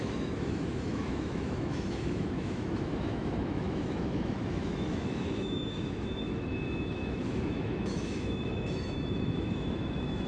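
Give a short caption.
Freight train cars rolling past: a steady loud rumble of steel wheels on the rails, with high, drawn-out wheel squeal coming and going over it.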